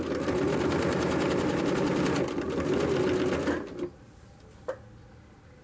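Janome electric sewing machine running at a fast, steady stitch as a narrow folded fabric strip is fed under the needle, stopping about three and a half seconds in.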